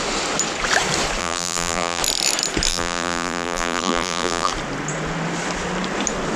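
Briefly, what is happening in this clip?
Steady hiss of creek water and wind.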